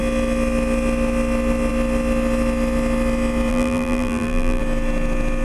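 Trane XL20i heat pump outdoor unit running in heat mode, its reciprocating compressors humming steadily with a few fixed pitched tones over a low rumble, heard up close through the unit's louvered grille.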